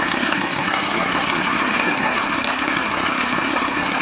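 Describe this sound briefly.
VW T4 van engine idling steadily, running normally now that the starter fault is fixed.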